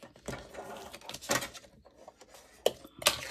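Cardstock pieces being handled and folded along their score lines: a few short, crisp paper rustles and taps, the sharpest right at the start and another cluster about two and a half seconds in.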